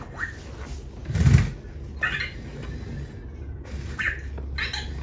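A 1986 Playmates Cricket talking doll being handled and held up to the ear to check its speaker for static. There is a bump about a second in and a few short high squeaks, over a faint steady low hum.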